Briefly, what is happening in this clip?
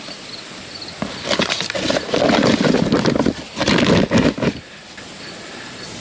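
A large paper oat sack with a woven plastic liner rustles and crinkles as its stitched top is pulled open and the sides are spread.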